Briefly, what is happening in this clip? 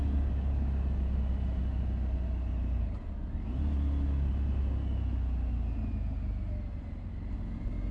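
Triumph Tiger 850 Sport's inline three-cylinder engine pulling hard through the gears, its note rising and falling with brief drops at gear changes, over a steady low rush of wind.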